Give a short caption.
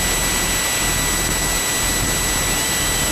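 Steady rushing wind noise on the microphone.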